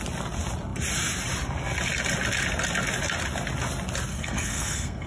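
Soft, powdery gym chalk squeezed and crumbled between bare hands: a hissing, crunchy crumble that comes in waves as the fists close and open, with a few sharp crackles, the loudest about three seconds in.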